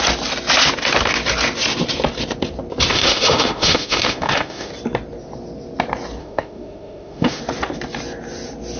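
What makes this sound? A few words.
paper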